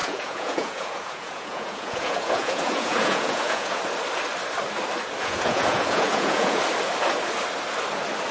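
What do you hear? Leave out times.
Sea waves washing ashore.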